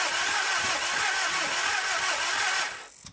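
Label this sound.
car starter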